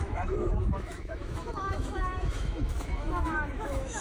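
Indistinct voices of children some distance off, none close to the microphone, over a low rumble of wind on the microphone.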